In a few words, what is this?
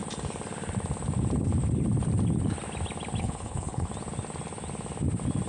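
wind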